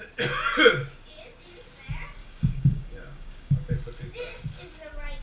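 A loud cough-like vocal burst about half a second in, followed by a few dull knocks and brief indistinct vocal sounds.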